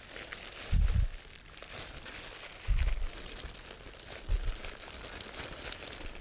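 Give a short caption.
Crinkling and rustling of disposable plastic gloves and banana leaves as hands wrap and handle banana-leaf parcels.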